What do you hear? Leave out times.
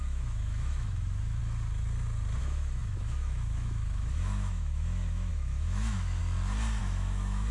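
A vehicle engine running under load, its revs rising and falling, over a heavy low rumble.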